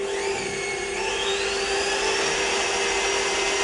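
FE magnetic drill's electric motor switched on, whining up to speed over the first second or two and then running steadily, spinning free with no cut being made.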